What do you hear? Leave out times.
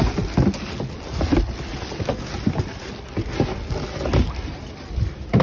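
Clear plastic bag crinkling and a cardboard carton scraping and knocking as a plastic-wrapped air fryer is pulled out of its box. The crinkles and scrapes come in short, irregular bursts.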